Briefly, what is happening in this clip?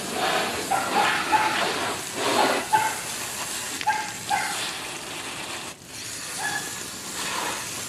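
Garden hose spray nozzle hissing as its spray washes over an alligator carcass on a folding table.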